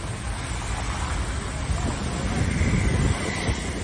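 Low rumble of a vehicle driving along a muddy street, swelling louder about two and a half seconds in, with voices faintly behind it.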